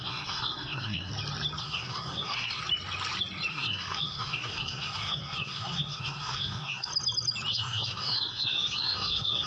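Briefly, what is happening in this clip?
A chorus of small birds chirping and singing over a steady background hiss.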